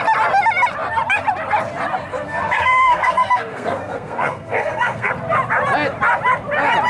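A pack of hunting dogs yelping and barking without a break, many voices overlapping.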